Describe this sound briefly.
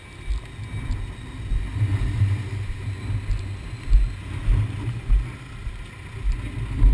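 Wind buffeting the microphone: a low, uneven rumble with frequent soft thumps.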